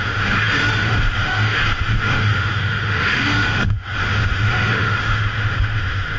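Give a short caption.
Racing snowmobile engine running hard, its pitch rising and falling again and again as the throttle is worked, with a few brief sudden drop-outs in the sound.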